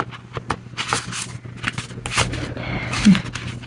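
Paper ink swatch cards being handled and flipped: faint, scattered rustles and light taps.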